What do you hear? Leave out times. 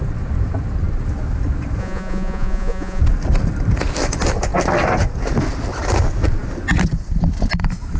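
Wind buffeting the microphone over the steady low rumble of a boat underway.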